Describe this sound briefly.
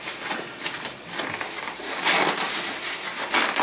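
Backpack zipper pulled open in several rasping strokes, with nylon fabric rustling as the compartment is handled.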